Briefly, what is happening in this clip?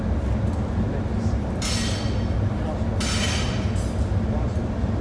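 Steady low roar of a gas-fired glass furnace in a glassblowing workshop.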